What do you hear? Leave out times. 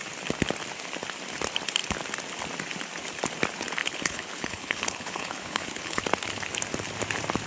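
Steady rain falling on wet leaf litter, with scattered sharp drop ticks.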